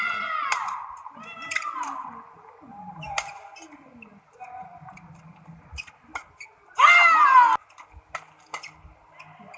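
Badminton rally: sharp racket strikes on the shuttlecock, with a loud high-pitched shout, falling in pitch, about seven seconds in. Shorter voice sounds come in the first couple of seconds.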